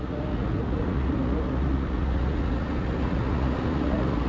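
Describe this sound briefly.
Motorbike riding in city traffic: a steady rush of wind and road noise with the engine running underneath.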